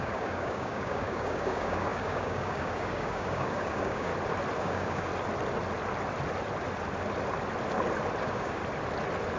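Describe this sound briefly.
River water rushing steadily over a shallow, rocky riffle: a constant, even rush with no breaks.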